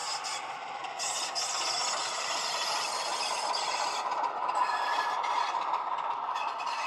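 Model Bachmann Class 24 diesel locomotive's LokSound sound decoder playing a Sulzer diesel engine sound through its small speaker, with the rattle and scrape of the model's wheels and a train of model wagons on the track. It is loudest about halfway through, as the train passes close by.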